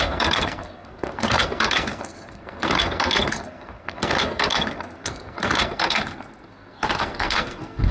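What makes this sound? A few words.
wire forming machine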